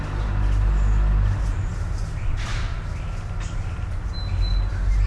poems garden, Via Pasquale Besenghi, Trieste, Italy - could be secret garden
overgrown garden, trees and abandoned, fenced well, birds and mosquitoes allover ...
7 September, 15:10